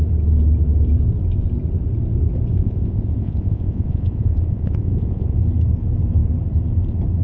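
Steady low rumble of a moving car heard from inside the cabin.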